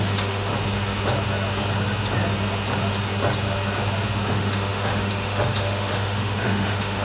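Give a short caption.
Baumkuchen oven running with its spit turning in front of the electric heating elements.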